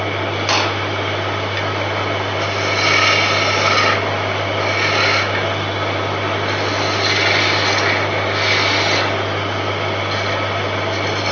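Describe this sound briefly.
Wood lathe running with a steady low hum while a hand-held metal tool scrapes against the spinning wooden spindle, a rough rasping that swells and fades.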